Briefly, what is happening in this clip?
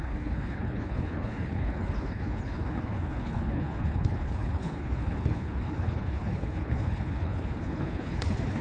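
Steady low rumble of road traffic on the elevated highway overhead.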